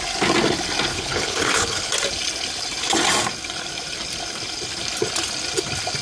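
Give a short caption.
Dishes being rinsed by hand: water pouring and splashing, with irregular clinks and knocks of dishes and cutlery scattered through.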